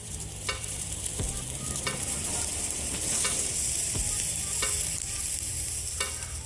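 Homemade firework filled with mixed firecracker powder burning, spraying sparks with a steady fizzing hiss and a few sharp crackles scattered through it.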